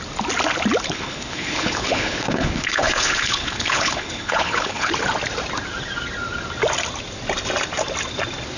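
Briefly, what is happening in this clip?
Irregular water splashes and knocks around a small fishing boat.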